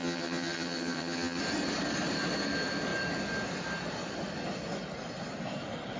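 Freight train cars rolling along the rails as the last car passes and moves away, the rumble fading steadily. A faint thin wheel squeal runs under it and fades out about two-thirds of the way through.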